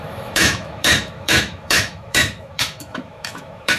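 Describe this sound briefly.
Hammer blows on a long steel punch set in the bushing housing of a Honda Civic FD front lower control arm, working the old bushing out.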